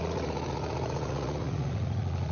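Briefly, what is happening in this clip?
Rock buggy engines idling and revving in repeated quick blips, the pitch rising and falling as the buggies climb a steep rock ledge trail under load.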